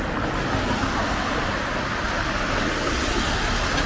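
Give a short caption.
Road traffic.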